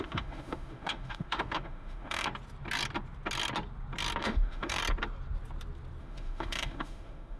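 Ratchet wrench working the small bolts of a battery tray: a run of sharp clicks and short ratcheting bursts that stops about six and a half seconds in.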